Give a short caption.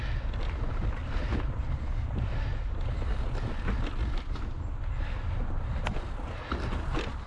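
Mountain bike ridden at speed: wind buffeting the camera microphone as a steady low rumble.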